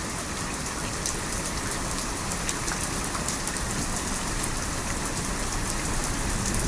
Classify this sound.
Soundscapes > Nature